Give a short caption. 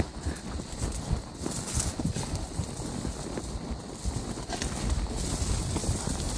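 Horses' hooves walking on a dirt and rocky mountain trail: an irregular clip-clop of hoofbeats with an occasional sharp click of hoof on stone.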